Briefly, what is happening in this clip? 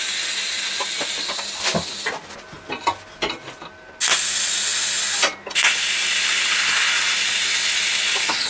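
Clanks and knocks of steel tube parts and clamps handled on a steel welding table.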